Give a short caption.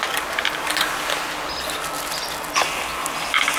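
Cats chewing dry kibble from a metal pan: faint, irregular crunching clicks.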